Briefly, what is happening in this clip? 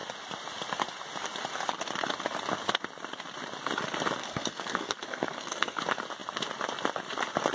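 Heavy rain falling as a dense, steady patter of countless drops.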